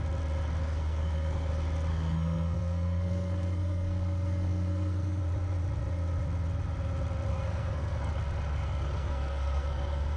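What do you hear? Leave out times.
A vehicle engine running continuously under way, with its pitch slowly falling and rising a few times as the speed changes.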